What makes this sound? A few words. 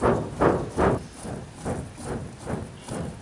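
bellows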